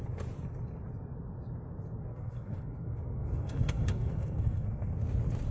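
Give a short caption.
Car cabin noise while driving on a rough unpaved road.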